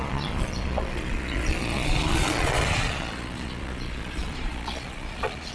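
A car passing along the street: its tyre and engine noise swells to a peak about two to three seconds in, then fades away.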